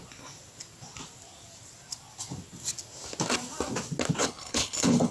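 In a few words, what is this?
slime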